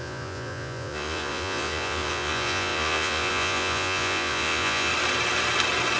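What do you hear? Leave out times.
Drill press motor running with a steady hum, its bit boring through the steel rim channel into the wooden felloe of a buggy wheel.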